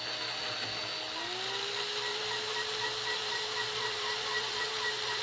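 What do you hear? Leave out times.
Electric drill spinning a 400-grit cylinder hone inside a cast-iron clutch slave cylinder bore: a steady motor whine over abrasive grinding.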